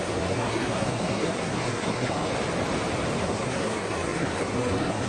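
Muddy floodwater rushing steadily down a river in spate.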